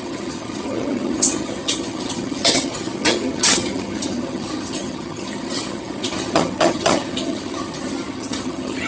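Eating utensils clinking and tapping against bowls and plates as several people eat: a scattering of sharp clicks, bunched in two spells.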